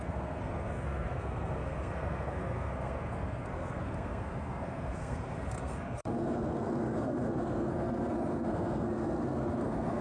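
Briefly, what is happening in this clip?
Steady rumble of a Boeing 737-8 airliner cabin in flight, from engine and airflow noise, with a few faint clicks.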